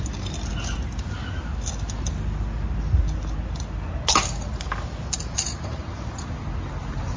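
Small metal air-line fittings handled while their threads are wrapped with Teflon tape: light scattered clicks and taps, with one sharp metallic click about four seconds in.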